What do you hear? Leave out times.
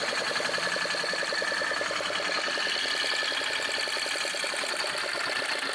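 Fishing boat's engine running steadily, a fast even chugging with a steady high whine over it.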